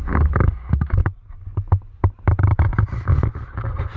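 Loud low rumble with rapid, irregular knocks and scrapes, the kind of noise a camera's microphone makes when it is handled or rubbed.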